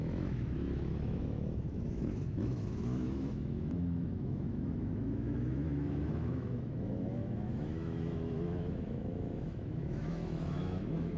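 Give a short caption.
Several motocross motorcycle engines revving hard, their pitch rising and falling again and again with throttle and gear changes.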